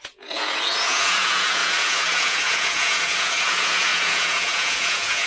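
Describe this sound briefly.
Handheld power tool grinding rust off a corroded steel bayonet blade on its first grinding pass: a steady, loud grinding hiss with a low motor hum.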